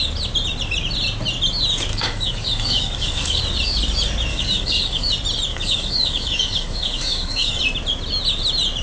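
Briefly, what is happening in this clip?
A flock of young chicks peeping continuously, many high-pitched peeps overlapping as they feed.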